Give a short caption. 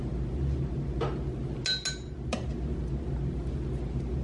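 Metal spoon clinking against a ceramic bowl.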